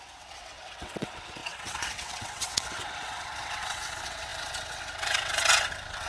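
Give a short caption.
Small DC motor of a homemade toy helicopter spinning its propeller with a steady whir.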